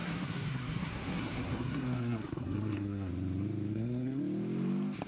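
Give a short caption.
Rally car engines driven hard on a gravel stage. First a Subaru Impreza rally car, its revs climbing and dropping through gear changes.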